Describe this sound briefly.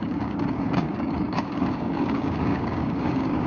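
Wheels of a rolling suitcase rumbling steadily over paving.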